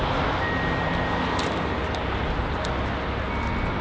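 Steady outdoor background noise, like traffic or wind, with a few faint light clicks.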